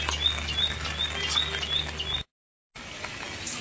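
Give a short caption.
Steady rain pattering with scattered drips and ticks over a low steady rumble. A rapid, high-pitched chirping comes and goes in short runs.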